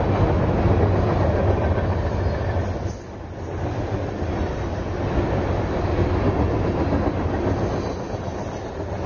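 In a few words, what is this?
freight train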